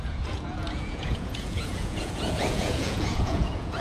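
Outdoor ambience: wind rumbling on the microphone, faint voices of people nearby, and a few light clicks and knocks.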